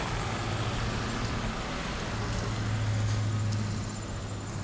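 Low steady motor hum over outdoor background noise, growing louder about two seconds in and easing off near the end.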